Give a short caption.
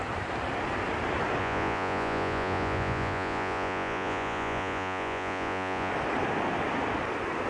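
Steady wash of small North Sea waves breaking on a flat sandy beach, gently swelling and easing.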